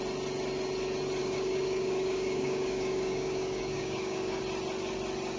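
Automatic checkweigher's belt conveyor running, its electric drive motors giving a steady hum with one strong mid-pitched tone.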